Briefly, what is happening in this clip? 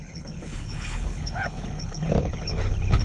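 Bass boat's outboard motor running at low speed: a low rumble that rises and falls.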